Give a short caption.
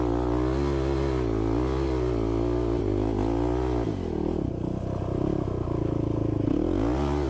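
Kawasaki KFX 450R quad's single-cylinder four-stroke engine revving up and down as it is ridden. The pitch climbs and drops again and again, easing off briefly a few times.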